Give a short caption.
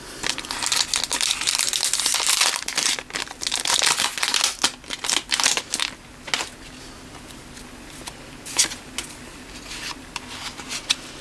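A Pokémon card booster pack wrapper crinkling and being torn open.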